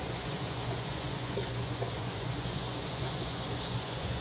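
Chopped vegetables stir-frying in a nonstick wok: a steady sizzle over a low hum, with a few short clicks and scrapes of a spoon against the pan as the vegetables are tossed.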